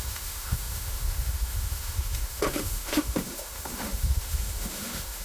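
Food frying in a pan over a gas stove, faint sizzling under a steady low rumble, with a few metal clinks about three seconds in as a steel ladle knocks against a metal oil tin.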